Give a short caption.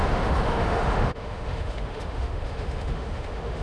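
A passing train's rumble, heavy in the low end with a faint steady tone over it.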